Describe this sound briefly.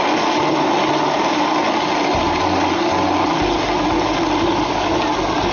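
Countertop electric blender running steadily, its motor and blades churning ice into a red fruit slush for a blended drink.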